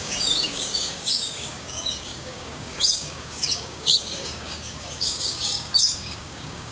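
Lorikeets calling: many short, shrill screeches, irregular and roughly one or two a second, some overlapping.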